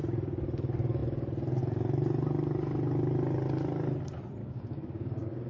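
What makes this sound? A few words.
motorbike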